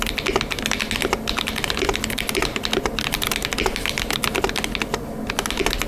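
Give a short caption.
Typing on an Ikki68 Aurora custom mechanical keyboard with Akko Matcha Green switches, an aluminium plate and Traitorkeys Kabuki keycaps: a fast, continuous run of keystroke clacks.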